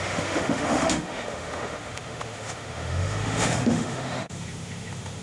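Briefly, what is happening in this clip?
Toyota Land Cruiser 80 series engine running at low revs as the truck crawls up a rocky rut, with two louder bursts of noise from the climb.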